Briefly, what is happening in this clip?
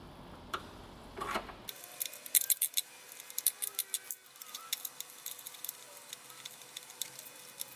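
Small metallic clicks and ticks of a 2.5 mm Allen key turning the bolt of a jack nut, a steel fork holding the nut against the door panel.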